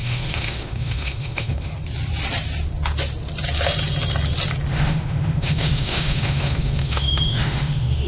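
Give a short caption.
Dry, dusty sand poured and crumbled by hand into a small plastic cup.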